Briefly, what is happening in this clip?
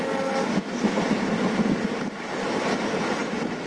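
Moving passenger express train heard from the side of a coach: wheels clattering over the rail joints over a steady rumble.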